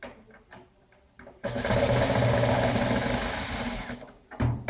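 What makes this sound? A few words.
cordless drill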